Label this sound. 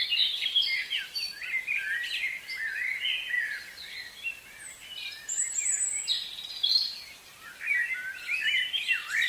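bird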